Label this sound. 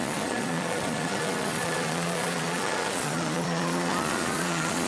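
diesel train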